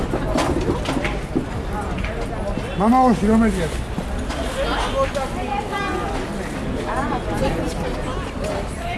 Abastumani St, Tbilisi, Georgia - Tbilisi Desertir Market
Walking through the Tbilisi Desertir open market in the morning with a Zoom H4N Pro, holding it horizontally pointing in front of me
Georgia / საქართველო, December 2019